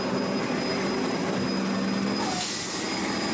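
Articulated diesel transit bus running at the curb close by, a steady low engine sound with a thin high whine over it, and a short burst of hiss about two and a half seconds in.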